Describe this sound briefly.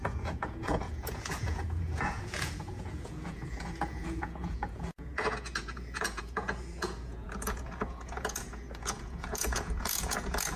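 Socket ratchet wrench clicking as nuts are backed off the gauge studs on a plastic boat helm panel.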